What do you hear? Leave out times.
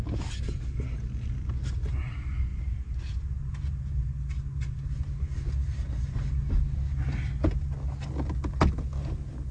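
Steady low rumble under scattered light clicks and knocks from hands working on plastic car interior trim.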